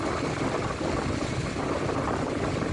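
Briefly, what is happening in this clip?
Wind buffeting the microphone, a rough rushing noise that slowly fades.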